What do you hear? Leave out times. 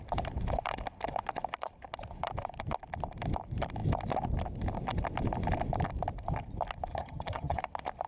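Rapid, uneven knocking and rattling from a camera strapped to a dog's back, jolted with every step as the dog moves about.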